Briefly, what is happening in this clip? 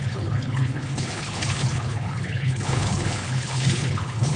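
Water running and splashing, as from a tap into a sink or tub, with a steady low hum underneath.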